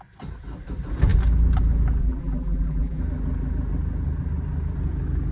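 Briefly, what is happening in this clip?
Ford Endeavour's diesel engine heard from inside the cabin.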